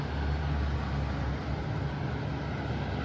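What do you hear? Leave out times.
Kubota DC-105X crawler combine harvester running steadily up close: a low engine drone with a broad machinery rush over it.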